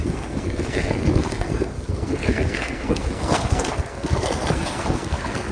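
Wind buffeting the microphone in uneven gusts, over choppy water lapping.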